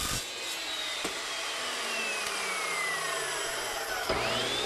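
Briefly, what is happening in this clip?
Electric miter saw cutting aluminum sheet.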